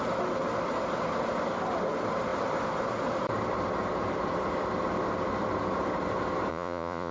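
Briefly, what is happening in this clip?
Steady mechanical hum of a train standing in the station, with a few constant tones held throughout.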